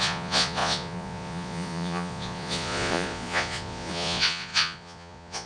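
Scattered light metallic clicks and taps as a small screwdriver works screws out of the steel back plate of an opened NAS chassis, over a low steady hum that fades about halfway through.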